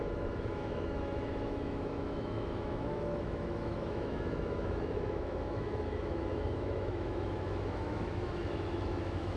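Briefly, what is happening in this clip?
Doosan DX225LCA excavator working under load: its diesel engine and hydraulics give a steady drone with several held tones as it digs soil and dumps it into a truck.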